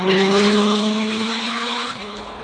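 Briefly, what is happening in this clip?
Rally car engines at full throttle, the revs climbing and dropping again and again through gear changes and braking as the cars pass.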